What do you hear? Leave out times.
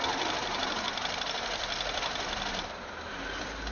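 Butterfly sewing machine stitching fast through fabric.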